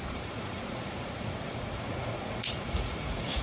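Bonsai pruning cutter snipping off a small crepe myrtle branch: a single sharp snap nearly three seconds in, followed by a few faint low bumps.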